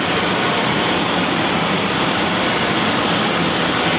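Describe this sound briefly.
Propane brazing torch burning at full flame as it heats a copper locomotive boiler for silver soldering: a steady, even rushing noise that does not change.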